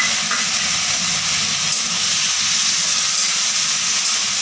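Hot oil sizzling steadily in a kadai as freshly added tomato pieces fry with onions and green chilli–cumin–ginger paste.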